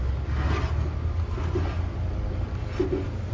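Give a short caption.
A heavy tractor tire being wrestled off its steel rim by hand: rubber scraping and rubbing against the rim.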